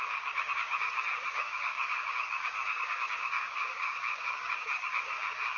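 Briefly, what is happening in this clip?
Dense chorus of frogs calling without pause, a fast pulsing trill in two pitch bands, one higher than the other.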